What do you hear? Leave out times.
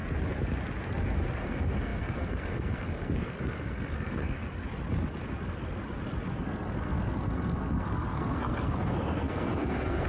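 Noise of a bicycle being ridden, heard from a camera mounted on the bike: a steady rush and rumble with small jolts and rattles.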